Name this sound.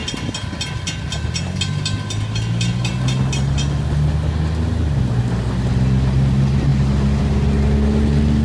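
crossing bell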